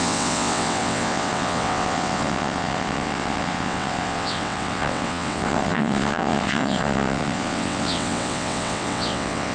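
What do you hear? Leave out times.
Komatsu PC160LC-7KA excavator's four-cylinder turbo diesel engine running steadily.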